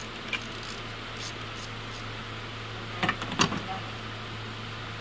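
Clicks and knocks of a car battery's terminal clamp and its red plastic cover being handled and pulled off, the loudest cluster about two-thirds of the way through, over a steady low hum.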